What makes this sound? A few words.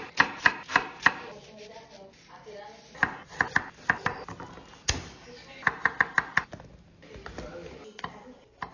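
knife chopping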